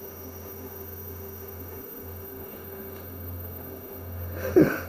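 Steady low electrical hum of room tone, with one short throat sound from a man, like a cough, near the end.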